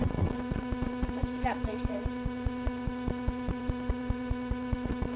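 Steady electrical hum with a fast, even clicking of about five clicks a second, the kind of interference a cheap webcam microphone picks up. A brief murmured voice sound comes about one and a half seconds in.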